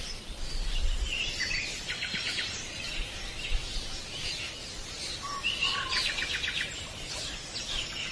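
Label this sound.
bird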